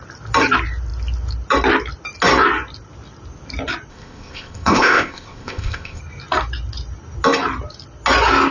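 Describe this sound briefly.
A metal spoon stirring a thick chicken curry in a non-stick kadai.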